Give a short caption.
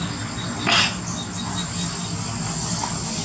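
Steady faint insect drone, with two short, sudden noisy sounds.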